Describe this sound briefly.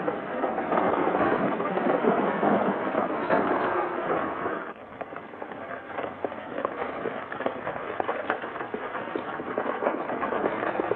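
A team of horses galloping, hooves pounding, as a horse-drawn stagecoach rattles along at speed.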